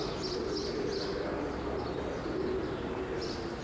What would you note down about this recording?
sparrows have their nests under the roof above the train platforms. recorded june 16, 2008. - project: "hasenbrot - a private sound diary"